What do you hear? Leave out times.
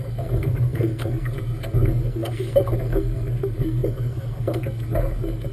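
A motorboat's engine running with a steady low hum, while choppy water slaps irregularly against the hull.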